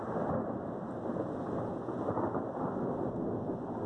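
Steady rush of heavy rain in a thunderstorm.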